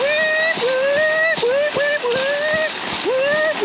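A man imitating a police siren with his voice, a run of rising "weep" calls repeated about every half second, over the rattle of a shopping cart's wheels rolling over asphalt.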